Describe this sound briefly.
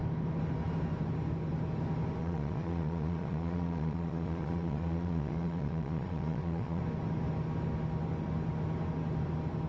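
Cabin noise of a Bombardier Q400 turboprop on approach with its landing gear down: the Pratt & Whitney PW150A engines and six-bladed propellers running steadily, a strong low hum over an even rushing noise.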